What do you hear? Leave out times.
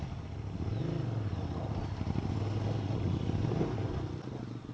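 Motorcycle engine idling on a stopped bike, a steady low hum.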